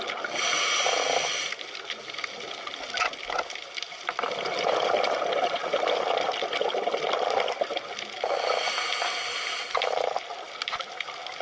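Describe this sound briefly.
Underwater water noise picked up by a submerged camera.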